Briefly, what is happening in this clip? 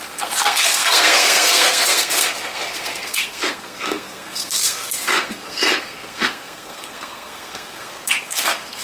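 Crushed ice being chewed: crisp crunches, at times single and at times in long close runs. A plastic spoon scrapes and taps in the cup between mouthfuls.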